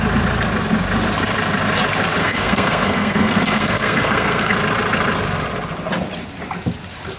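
Vehicle engine idling, with African wild dogs feeding on a carcass close by. The engine noise fades about six seconds in, leaving separate sharp snaps and rustles from the dogs tearing at the kill.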